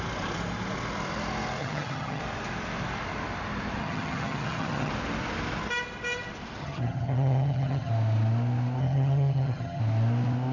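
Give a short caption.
Race car engine idling with a lumpy, hunting idle.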